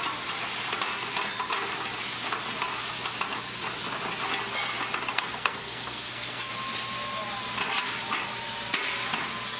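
Irregular metal clinks and knocks as aluminium platform deck sections and steel connecting pins are handled and fitted together, over a steady low hum.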